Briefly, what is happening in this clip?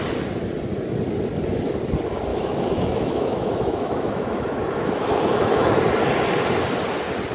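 Ocean surf breaking and washing up a sandy beach. The rush swells and ebbs in slow surges, about five or six in all, as each wave breaks and its foam slides up the sand.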